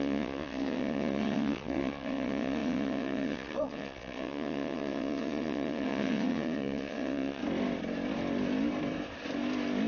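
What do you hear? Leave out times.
Husqvarna TE300i two-stroke enduro motorcycle engine revving up and down under constantly changing throttle.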